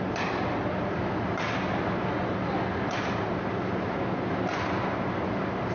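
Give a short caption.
Badminton rally.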